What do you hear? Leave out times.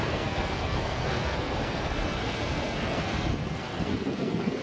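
Steady rush of a tall waterfall plunging into its pool, with wind and spray buffeting the microphone.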